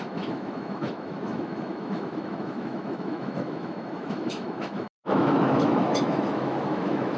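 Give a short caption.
Steady cabin drone of a Boeing 787-8 airliner in flight, with a few faint clinks of cutlery on china.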